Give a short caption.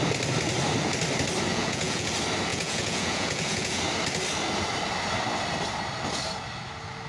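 Level-crossing warning chime alternating between two tones while a diesel locomotive's engine rumbles closer.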